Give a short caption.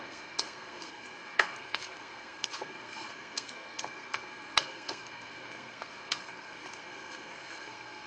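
Wooden chopsticks clacking and scraping against a frying pan while stir-frying spicy pork and carrots. Irregular taps.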